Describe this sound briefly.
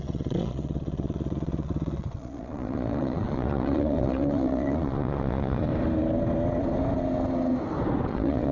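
Dirt bike engine under way on a dirt trail, its revs rising and falling again and again as the rider rides through the gears, over steady wind rush.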